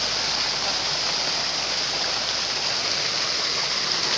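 Steady rushing and splashing of shallow water churned by many fish thrashing inside a closed fishing net.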